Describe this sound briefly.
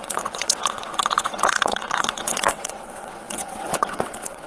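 Plastic screen bezel and trim of a Lenovo laptop being pressed back onto the lid by hand, the clips snapping into place: a string of faint, irregular clicks and crackles.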